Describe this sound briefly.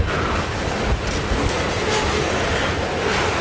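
Freight train tank cars rolling past on steel wheels: a steady rumble with clicking as the wheels cross rail joints.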